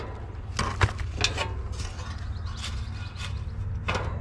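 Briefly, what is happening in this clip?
Sheet-metal access panel of a heat pump outdoor unit being taken off.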